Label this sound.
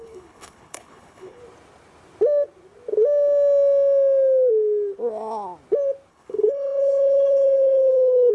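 dove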